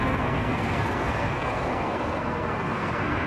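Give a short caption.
Boeing 737's CFM56 jet engines.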